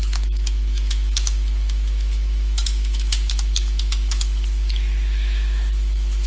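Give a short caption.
Computer keyboard typing.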